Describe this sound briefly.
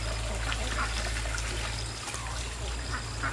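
Ducks quacking on and off, in many short scattered calls.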